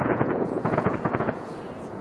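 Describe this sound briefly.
Fireworks going off in rapid, dense volleys of crackling bursts, coming in clusters with brief lulls between them.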